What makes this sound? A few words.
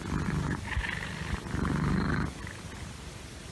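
cat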